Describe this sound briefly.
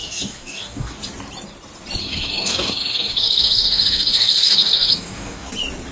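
Spanish Timbrado canaries singing.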